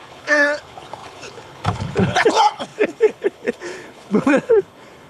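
People talking and calling out in short phrases, with one drawn-out call just after the start; no words are made out.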